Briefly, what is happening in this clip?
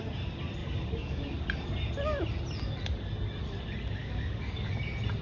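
Outdoor ambience of birds chirping over a steady high insect drone, with a few sharp clicks.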